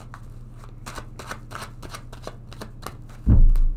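Tarot deck being shuffled by hand: a run of soft, quick card flicks and snaps. About three and a half seconds in comes a much louder low thump.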